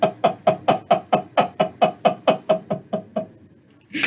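A person laughing: a long run of quick, rhythmic 'ha' bursts, about six a second, growing weaker and stopping about three and a half seconds in.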